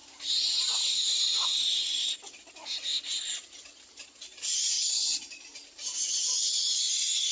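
Little egret chicks giving harsh, raspy begging calls in three bursts, a long one at the start, a short one about four and a half seconds in and another long one near the end.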